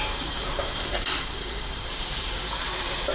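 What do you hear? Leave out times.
Marinated fish pieces sizzling in hot oil on a dosa griddle (tawa) as they are laid down, with several light, irregular clicks and scrapes of a steel spoon against the griddle.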